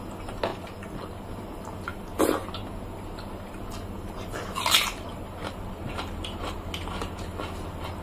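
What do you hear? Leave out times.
Mouth sounds of two people eating poita bhat, watery soaked rice, by hand: wet chewing with scattered small clicks. There are a few sharper crisp bites.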